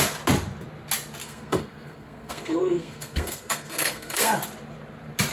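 Nerf blasters firing and foam darts striking surfaces in a string of sharp, irregular clicks and snaps, with a quick cluster of them near the end.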